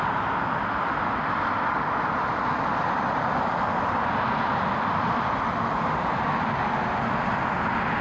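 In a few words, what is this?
jet engine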